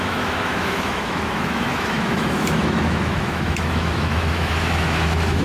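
Road vehicle on the move: a steady low engine hum over tyre and road noise, growing louder from about halfway through.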